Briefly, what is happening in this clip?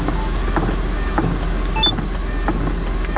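A car heard from inside its cabin: a steady low engine hum while it waits in traffic.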